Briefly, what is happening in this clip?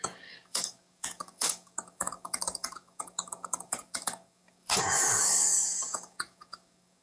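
Typing on a computer keyboard.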